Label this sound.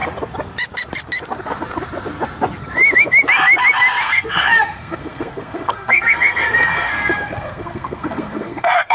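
rooster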